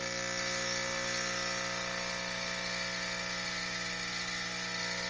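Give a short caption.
Nespresso Inissia capsule machine's pump buzzing steadily as it brews an espresso shot.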